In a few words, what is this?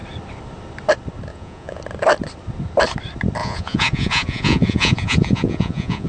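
dog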